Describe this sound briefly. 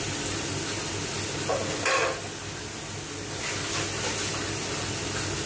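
Dishes and utensils clinking and clattering in a kitchen sink as they are handled and washed.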